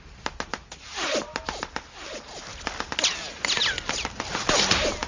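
Battle gunfire: scattered, irregular shots and impacts, with several short whining glides between them.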